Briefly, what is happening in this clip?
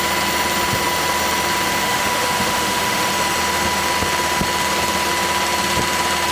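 Steady drone of an aircraft's turbine engine with a constant high whine over a low hum, as heard aboard the filming aircraft.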